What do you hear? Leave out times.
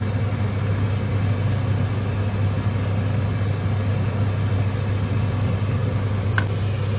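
Steady low motor hum, like a kitchen appliance running.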